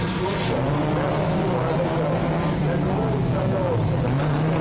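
Several autocross race cars' engines running hard around a dirt track, a steady mixed engine drone whose pitch wavers as they rev and lift.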